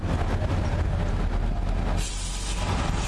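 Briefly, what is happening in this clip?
Coach buses and police vans driving slowly past in a convoy: diesel engines running and tyres hissing on wet tarmac.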